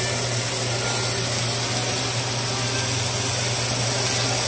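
Beef burger patties sizzling in a nonstick frying pan, a steady even hiss over a constant low hum.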